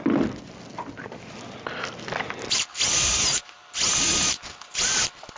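Cordless drill drilling holes through a paper mounting template into wood for a toilet flange adapter, in four short bursts each under a second long, the motor whining under the cutting noise.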